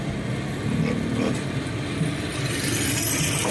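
Low, steady rumble of a motor vehicle's engine, with a short knock near the end.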